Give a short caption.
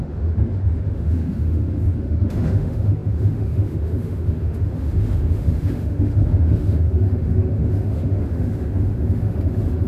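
Konstal 105Na tram pulling away and gathering speed, heard from inside the car.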